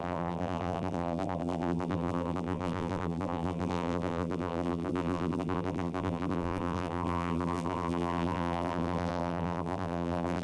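Footsteps of several people walking on a paved platform, with the wheels of a rolling suitcase running along behind them, a steady patter of small clicks throughout.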